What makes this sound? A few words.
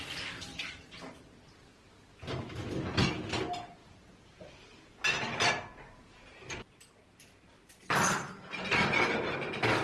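dishes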